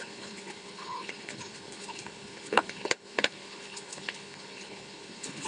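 Kitchen handling sounds: light clicks and rustles as baking ingredients are taken from the pantry shelves and moved about, with two sharp knocks about two and a half seconds in.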